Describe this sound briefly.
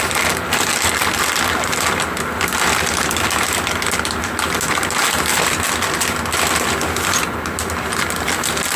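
Clear plastic bags of model-kit parts crinkling and rustling as they are handled, in dense bursts for most of the first two-thirds.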